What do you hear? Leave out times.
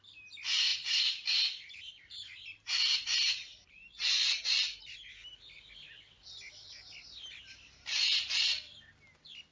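Racket-tailed treepie calling.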